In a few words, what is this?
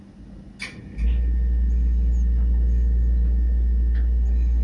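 hum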